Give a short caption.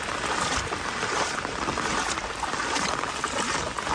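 Steady rain falling on a flooded road, with regular footsteps splashing through shallow floodwater.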